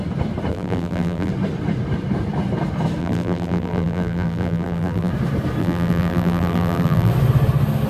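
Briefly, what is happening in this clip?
MBTA commuter rail train of coaches and a diesel locomotive running past: steady rumble with wheels clicking over the rails.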